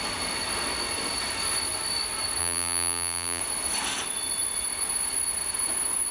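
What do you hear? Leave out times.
Freight train of tank-container wagons rolling past on the rails, a steady rumble of wheels on track.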